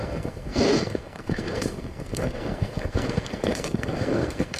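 Footsteps crunching through fresh snow and brush, with scattered small clicks and crackles and a louder rustle about half a second in.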